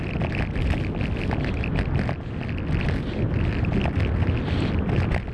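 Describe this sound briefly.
Wind buffeting the camera microphone during a fast ski descent, with the skis hissing and chattering over packed snow in many short scrapes.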